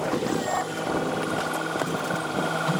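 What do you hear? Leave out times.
A skiff being hauled out of the water on its trailer behind a pickup truck.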